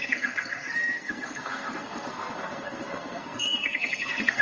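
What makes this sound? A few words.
bird call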